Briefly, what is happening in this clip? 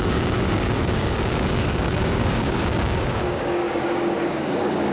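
Stadium Super Truck engine at racing speed, heard inside the cab, its pitch climbing and dropping with throttle and gear changes.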